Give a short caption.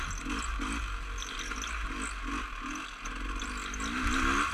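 Two-stroke dirt bike engine, a GasGas 300, revving up and down with the throttle on a muddy rutted trail, with the chassis clattering over the bumps.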